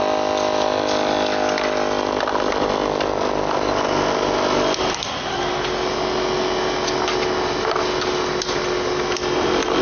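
A small motor humming steadily, which changes to a plainer, slightly quieter hum about halfway through, with scattered light clicks of ping pong balls striking a contraption.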